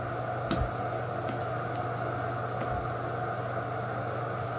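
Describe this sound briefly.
Steady hum and whoosh of a bathroom exhaust fan.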